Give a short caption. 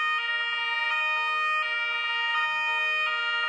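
Two-tone sirens of several police patrol cars and motorcycles sounding together, each switching steadily between a high and a low note, out of step with one another.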